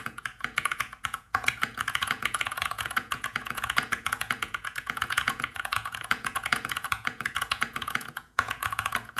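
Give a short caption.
Fast continuous typing on an FL-Esports MK870 mechanical keyboard with a steel plate, Gateron Milky Brown tactile switches and Sky Dolch PBT keycaps: a dense stream of key clacks, broken by a few brief pauses.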